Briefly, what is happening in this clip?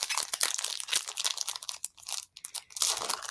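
Foil booster-pack wrapper crinkling and tearing as it is ripped open by hand, an irregular run of crackles and rustles.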